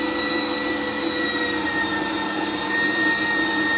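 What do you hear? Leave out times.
Electric meat grinder running steadily with a motor whine, grinding cubed venison and pork; its pitch wavers slightly now and then as meat is pushed down the throat with the plastic stomper.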